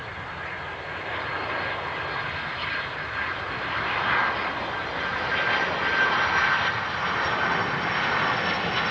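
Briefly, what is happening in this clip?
A jet airliner's engines passing by on the runway.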